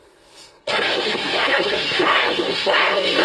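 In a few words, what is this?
perfusion pump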